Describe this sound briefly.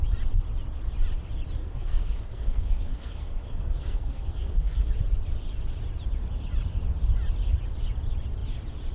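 Outdoor ambience.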